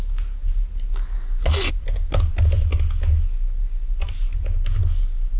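Computer keyboard typing: a run of faint, irregular key clicks over a steady low hum, with one louder short noise a little over a second in.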